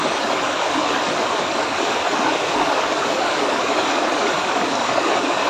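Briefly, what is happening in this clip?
Small rocky stream rushing over a low cascade of rocks: a steady, even sound of running water.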